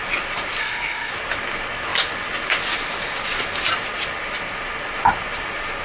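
Mostly near silence with a few small clicks and taps as a cast-iron flat iron is handled in gloved hands, then a single duller knock about five seconds in as it is set down on a wooden block.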